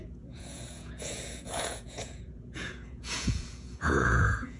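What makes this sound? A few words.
baby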